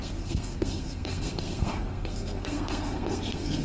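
Chalk writing on a blackboard: a run of short, sharp, irregular taps and scratches as a word is written.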